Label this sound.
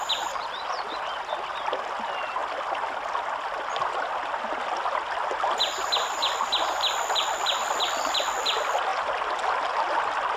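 stream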